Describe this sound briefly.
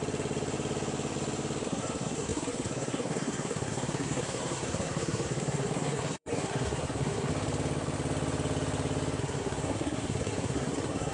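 Lawn tractor engine running steadily at a fairly even speed.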